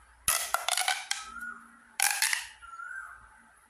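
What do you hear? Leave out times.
Plastic straw pop tube fidget toy being pulled out and squashed back by hand: its ridges snap open and shut in quick clicking runs with a hollow ringing tone.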